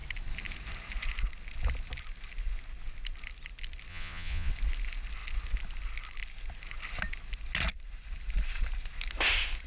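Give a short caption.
Mountain bike descending a wet, muddy trail, heard from a GoPro on the rider: wind buffeting the microphone as a low rumble, tyre and mud noise, and the bike rattling with many small clicks.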